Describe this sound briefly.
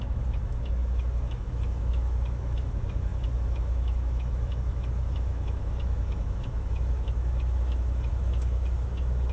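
Volvo VNL860 semi truck's diesel engine and tyre noise heard inside the cab, a steady low drone while the truck gathers speed on the highway.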